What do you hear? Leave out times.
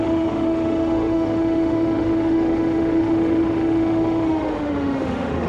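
2009 AGCO Gleaner A66 combine running, its AGCO Sisu six-cylinder diesel and drives giving a steady mechanical hum with a whine.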